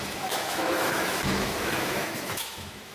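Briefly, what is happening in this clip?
A door being kicked.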